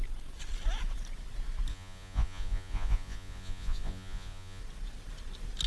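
Scattered light knocks, clicks and rattles of a landing net and a caught bass being handled on a plastic kayak while the hook is worked free, over a steady low rumble.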